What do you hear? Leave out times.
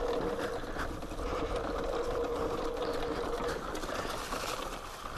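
Talaria Sting R MX4 electric dirt bike riding over rough ground: a steady motor whine with ticks and clatter from the bike and trail.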